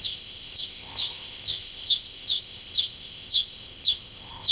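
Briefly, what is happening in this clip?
Tropical forest chorus of insects and birds.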